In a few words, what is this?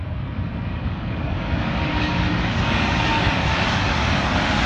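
jet airliner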